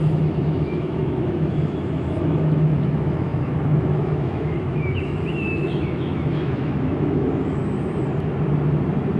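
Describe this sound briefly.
Steady low hum of distant city traffic.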